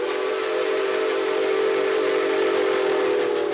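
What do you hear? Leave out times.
Canadian National 7470, a 2-6-0 steam locomotive, approaching with a fast exhaust beat.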